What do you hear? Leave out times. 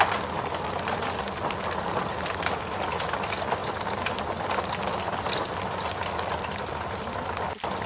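Ambience of steady rain mixed with a crackling fire.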